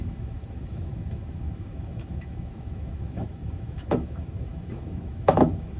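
Hand tools handled on a wooden tabletop during wire crimping: a few light clicks of the metal crimping tool, then two knocks as tools are set down and picked up, about four and five and a half seconds in, the second the loudest.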